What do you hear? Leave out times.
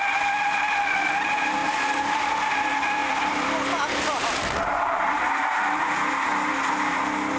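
Dodge Challenger SRT8's V8 engine running hard while its tyres squeal in long, steady slides: four squeals.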